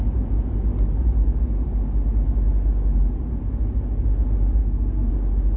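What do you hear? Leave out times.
Steady low rumble of a car being driven: tyre, road and engine noise from the moving car.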